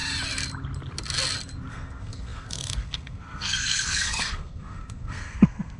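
Spinning reel cranked in short bursts, a lure being retrieved, over a steady low rumble. A single sharp knock comes about five and a half seconds in.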